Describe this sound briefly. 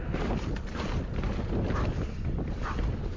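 Wind rushing over an action camera's microphone and tyres rolling over wet dirt during a fast mountain-bike descent, with repeated knocks and rattles from the bike as it goes over bumps.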